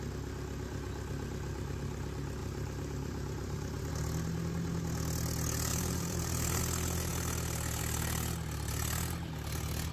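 Heavy diesel machinery engine running steadily, then working harder and louder from about three and a half seconds in until near the end as the mired tractor is hauled through the mud.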